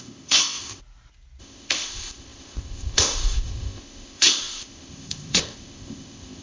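Red Lego Technic plastic beams clicking as they are pressed and snapped together by hand: about six sharp separate clicks, the loudest a little over two and a half seconds in.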